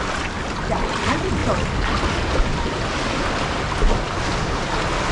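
Surf washing steadily over a shallow rocky shore, with gusts of wind buffeting the microphone in low thumps.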